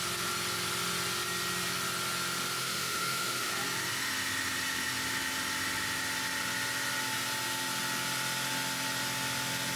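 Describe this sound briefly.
Tormach 770 CNC mill spindle running while drilling into an aluminium part, over a steady hiss of air from the mist coolant nozzle. The spindle's whine shifts to new pitches several times.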